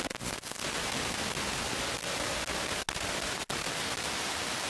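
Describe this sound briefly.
Static on an analog FPV video link's audio: a steady hiss with crackles and a few brief dropouts where the signal cuts out, with faint tones gliding up and down in pitch underneath.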